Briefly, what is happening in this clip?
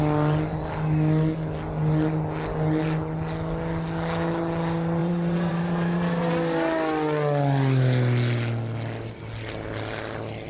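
Edge 540 aerobatic monoplane's six-cylinder Lycoming engine and propeller running at high power through aerobatic manoeuvres.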